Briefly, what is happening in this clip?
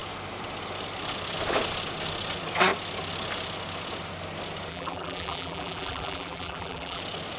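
Truck's diesel engine running on the move, heard from inside the cab, with tyre noise and rattles.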